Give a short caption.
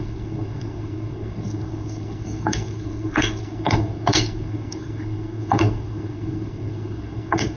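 Keys of a TI-84 Plus Silver Edition graphing calculator being pressed one at a time: irregular short plastic clicks.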